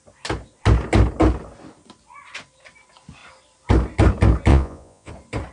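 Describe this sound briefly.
Wooden desk drawers knocking and thudding as they are worked while adhesive childproof locks are fitted.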